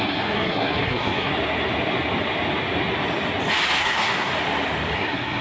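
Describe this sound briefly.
WAG-7 electric locomotive rolling slowly past with a steady mechanical rumble and low hum.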